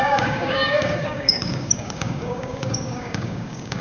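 A basketball dribbled on a hardwood gym floor, a run of repeated bounces, with voices calling around it.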